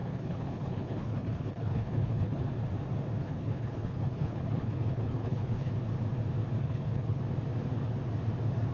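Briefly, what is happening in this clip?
Steady low drone of the ferry Aogashima Maru's engines while it is underway, heard from the open deck, mixed with the rush of wind and sea.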